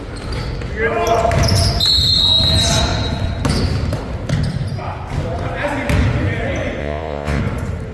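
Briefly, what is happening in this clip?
Basketball game in a large gym: a ball bouncing on a hardwood court, with players' voices calling out and the echo of the hall.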